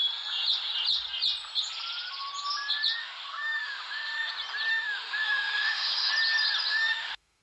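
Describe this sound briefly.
The Animal 4D+ app playing its sound clip for the argali: an outdoor recording of many birds chirping and trilling over a steady hiss.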